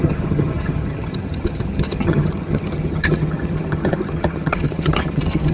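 Light, scattered clicks and rattles of a hard-bodied jerkbait and its treble hooks against metal fishing pliers as the lure is worked free of a bass's mouth, with a sharper click about three seconds in and a few more around five seconds.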